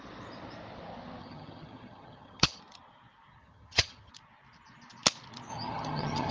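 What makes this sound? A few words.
air pistol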